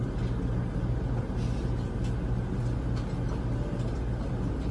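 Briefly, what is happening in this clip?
A steady low drone, unchanging in pitch, with a faint hiss over it and a few faint clicks.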